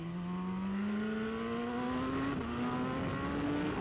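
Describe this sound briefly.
BMW S1000RR superbike's inline-four engine at race pace.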